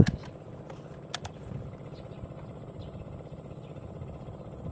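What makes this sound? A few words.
wind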